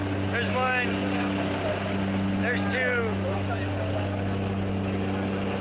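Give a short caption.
Steady drone of a skydiving airplane's engine and propeller, heard from inside the cabin.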